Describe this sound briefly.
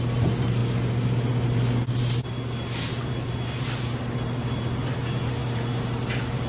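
Steady low hum of a grocery store's background machinery, such as refrigerated display cases, with scattered light clicks and rattles.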